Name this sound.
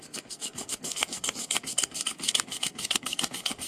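leather knife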